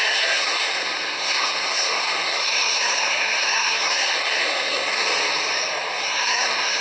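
Several 1/10-scale electric touring cars racing: the high whine of their brushless motors and drivetrains over a steady hiss, swelling and fading as the cars pass close.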